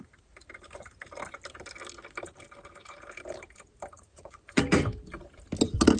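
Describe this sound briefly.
Making pour-over coffee: small clicks and scrapes of a spoon scooping coffee grounds from a tin into a metal cone filter.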